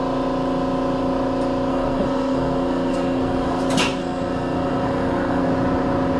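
Electric commuter train running at a steady speed, heard inside the car: the traction motors hum at an unchanging pitch over the rumble of the wheels on the rails, with one sharp knock about three and a half seconds in.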